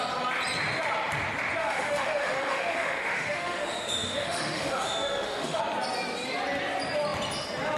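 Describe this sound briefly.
Basketball dribbled on a hardwood gym floor, with sneakers squeaking and indistinct voices of players and spectators, all echoing in a large gym.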